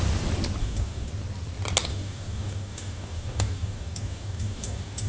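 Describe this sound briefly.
A cat crunching dry kibble from a bowl.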